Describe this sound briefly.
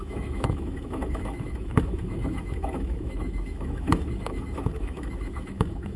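Wind and water noise on a small boat in choppy water, a steady low rumble with irregular sharp snaps and knocks from a flag flapping hard in gusty wind and waves against the hull.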